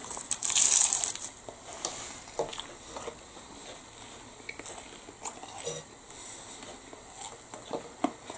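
A bite into a steak bridie's crunchy, flaky pastry crunches loudly about half a second in, followed by quiet chewing with small mouth clicks.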